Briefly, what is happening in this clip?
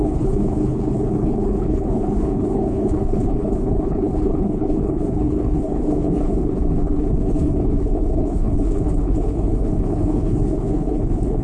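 Suzuki Every Wagon kei van on the move.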